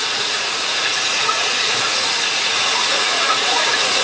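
GWR 14xx-class 0-4-2T tank locomotive No. 1450 hissing steam steadily as it moves slowly forward.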